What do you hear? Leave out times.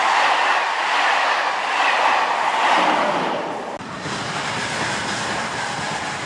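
A push-pull passenger train with a BB 22200 electric locomotive pushing at the rear passes close by, a steady rolling and rushing noise that swells and fades.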